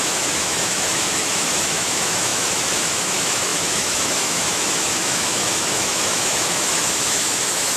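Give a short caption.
Waterfall pouring down a narrow rock cleft: a steady, hissing rush of falling water.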